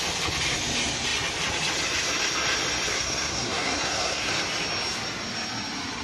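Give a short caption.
Canister shop vacuum running steadily.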